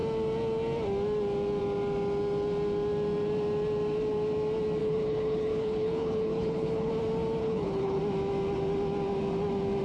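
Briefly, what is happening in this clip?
Kawasaki Ninja ZX-10R superbike's inline-four engine at race pace, heard from the rider's helmet over steady wind rush.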